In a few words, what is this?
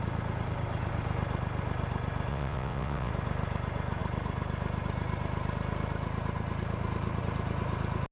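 tractor engine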